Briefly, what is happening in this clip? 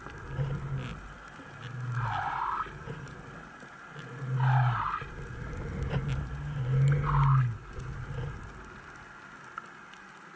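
Underwater noise at the camera.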